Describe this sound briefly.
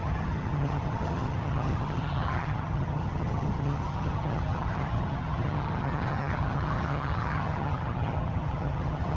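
A car driving on a city road: a steady rumble of tyres and engine, with soft swells now and then from passing traffic.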